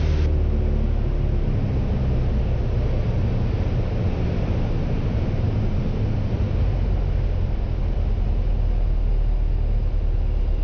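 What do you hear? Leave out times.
Piper PA-28's piston engine and propeller drone heard from inside the cockpit.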